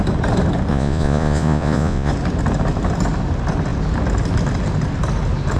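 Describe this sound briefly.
Outdoor ambience heard through a camera carried on foot: a steady low rumble with many small knocks and clicks from handling and footsteps.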